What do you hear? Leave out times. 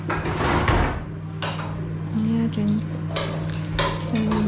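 Dishes and cutlery clattering as food is served onto a plate: scattered knocks and clinks of plates, bowl and serving utensils, over a steady low hum.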